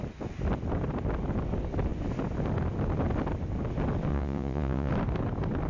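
Strong wind buffeting the microphone with a low, ragged rumble, over heavy storm surf crashing and churning on a rock breakwater.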